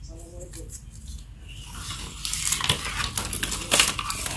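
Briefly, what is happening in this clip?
Plastic parts of an air-conditioner deflector being handled by hand.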